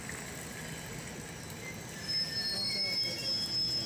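Passenger express train running at low speed into a station, a steady rumble of wheels on rail. About halfway through, several high-pitched squeals set in and grow louder as the train slows.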